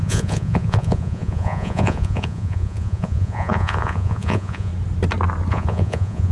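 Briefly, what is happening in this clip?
Scattered sharp plastic clicks and taps from hands fitting fuel line connectors onto the plastic flange of a new VW Golf Mk4 fuel pump, over a low steady hum.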